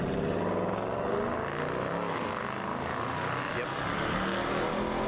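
A car engine revving hard under heavy acceleration as a driver floors it, its pitch rising and falling several times.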